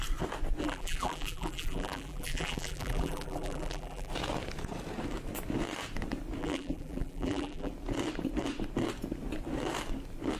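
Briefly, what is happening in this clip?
Close-miked mouth crunching and chewing of frozen matcha ice: a dense, steady run of sharp crunches as the ice is bitten and ground between the teeth.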